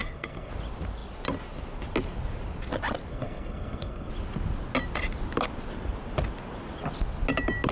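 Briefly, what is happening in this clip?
Metal putty knife scraping and prying at old roof sealant around an RV roof vent's metal flange: a long run of small scrapes and sharp clicks.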